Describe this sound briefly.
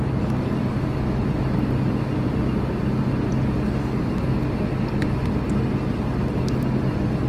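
Steady low machine hum of kitchen equipment, even throughout.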